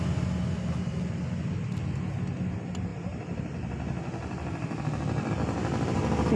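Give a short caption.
Road traffic: motor vehicles passing one after another, each swelling and fading away, over a steady low engine hum.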